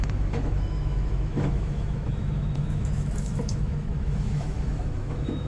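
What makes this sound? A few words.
water tap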